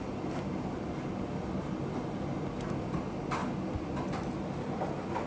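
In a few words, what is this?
pinch roller removal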